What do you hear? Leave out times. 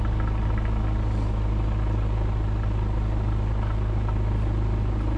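Cessna 172SP's Lycoming four-cylinder engine running at low power.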